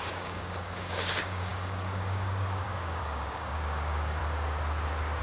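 Woodland ambience with a steady low hum that steps down in pitch twice, and a brief rustle about a second in.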